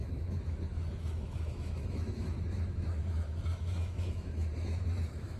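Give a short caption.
Freight cars of a long manifest train rolling slowly past on the rails.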